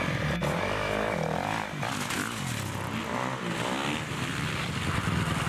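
Dirt bike engines revving, their pitch repeatedly rising and falling as the bikes accelerate and back off.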